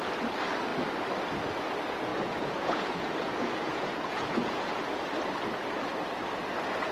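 River water rushing and splashing through a riffle around a drift boat: a steady wash of water noise, with a few light knocks.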